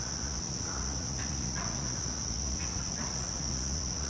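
Steady chorus of insects, a continuous high-pitched trill, over a faint low rumble.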